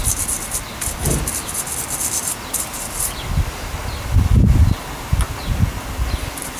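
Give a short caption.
Rapid fine scratching of a small tool scrubbing the plastic and metal ratchet spool of a disassembled bicycle trigger shifter, cleaning out old hardened grease.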